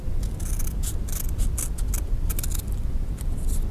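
Irregular crinkling and rustling of thin adhesive strips being handled and pressed onto a phone's frame, over a steady low rumble.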